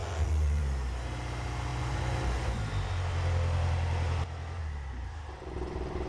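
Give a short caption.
Yanmar marine diesel engine of a sterndrive boat running at low revs, around idle.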